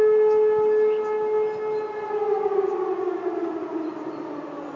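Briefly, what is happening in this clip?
E57 electromechanical civil-defence siren sounding a test alarm.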